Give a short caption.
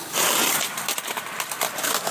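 Skateboard wheels rolling on rough asphalt, with a string of sharp clacks from the board hitting the ground.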